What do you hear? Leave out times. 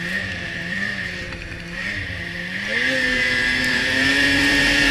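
2006 Polaris RMK 600 HO snowmobile's two-stroke twin engine running under throttle.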